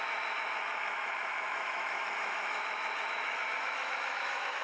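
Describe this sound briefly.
Radio-controlled Mack dump truck model driving: a steady mechanical running sound whose pitch drifts slowly up and down as its speed changes.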